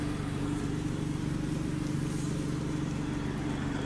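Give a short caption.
A small engine running steadily with an even low hum.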